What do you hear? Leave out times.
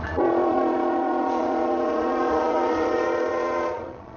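A GE ES44AC freight locomotive's five-chime Nathan K5-series air horn sounds the grade-crossing signal: long, long, short, long. The diesel engine rumbles underneath as the locomotive approaches. After the last blast the freight cars roll past with a steady rumble.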